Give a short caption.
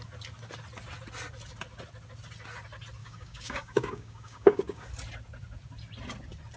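Thai Ridgeback dog sniffing and panting with its nose pushed into a gap while hunting for a lizard: a run of short, irregular breaths.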